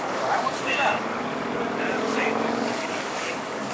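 Outdoor waterfront ambience: a steady rush of wind on the microphone with distant voices of onlookers. A faint steady low tone sounds briefly from about halfway through.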